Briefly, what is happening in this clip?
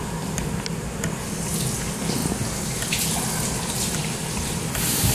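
Light metallic clicks and taps as a sheet-steel sink mounting clip and its screw are handled and fitted against the rim of a composite sink.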